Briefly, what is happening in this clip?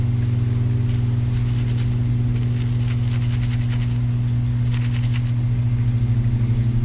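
A steady low hum.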